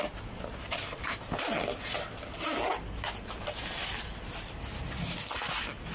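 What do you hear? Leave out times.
Nylon pouch being handled: fabric rustling and zippers being worked, in scattered short scrapes.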